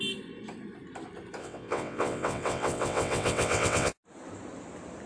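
A small engine running close by, heard as rapid even ticking at about ten a second that grows louder for a couple of seconds, then cuts off abruptly and gives way to a steady hiss.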